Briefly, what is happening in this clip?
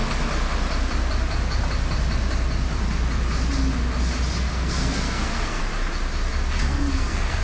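Outdoor city street ambience with a heavy, steady low rumble of passing traffic.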